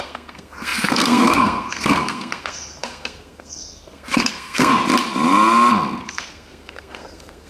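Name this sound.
impact wrench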